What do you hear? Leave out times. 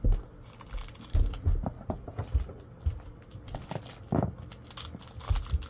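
Small collectible pins in their packaging being handled and opened by hand: irregular rustling and clicking, with a few louder knocks spread through it.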